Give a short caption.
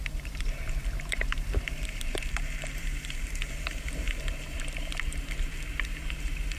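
Underwater ambience picked up by the camera: a steady low rumble and hum under a dense, continuous crackle of sharp clicks.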